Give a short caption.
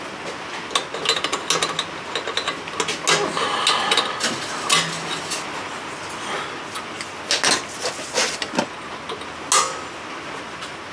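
Irregular sharp metallic clicks and clinks from parking brake shoe hardware being handled and fitted: hold-down pins, springs and shoes on the brake backing plate.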